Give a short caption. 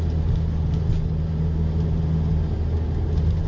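Steady low drone of a car's engine and tyres heard from inside the cabin while driving at a constant cruising speed.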